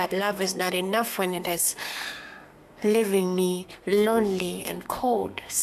The Book Cafe, Harare, Zimbabwe - More Blessings, “Kiss me good-bye…”
More Blessings, “Kiss me good-bye…”
more poems from More Blessings and Upmost at :
13 October 2012, 16:50